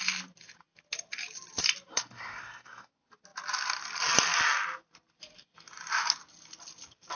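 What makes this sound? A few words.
coins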